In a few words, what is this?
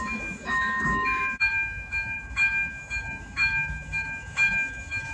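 level crossing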